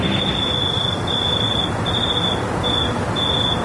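Outdoor early-morning ambience: a high, steady-pitched insect trill repeating in short pulses about every half second over a soft even hiss.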